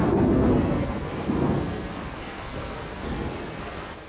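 A thunderclap rumbling over rain, loudest at first and fading away, then cut off abruptly near the end.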